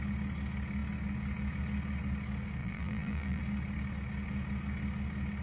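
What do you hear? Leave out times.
Truck engine idling steadily, heard close to its exhaust.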